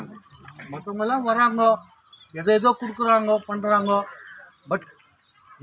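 A man's voice speaking in phrases with short pauses, over a steady high-pitched chirring of crickets.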